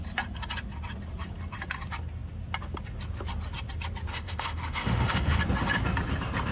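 Removed throttle body and intake manifold parts clinking, knocking and scraping against each other as they are handled in a wet plastic tub. Under the knocks runs a steady low engine hum, which gets louder about five seconds in.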